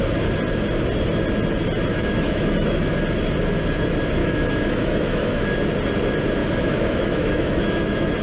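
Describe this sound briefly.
Loud, steady din of a cargo ship's engine room: engines and machinery running, with a low hum and a high steady whine over the noise.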